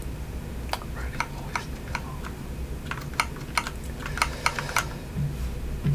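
Computer keyboard keys pressed in a quick, irregular run of light clicks, mostly between about a half and four and a half seconds in.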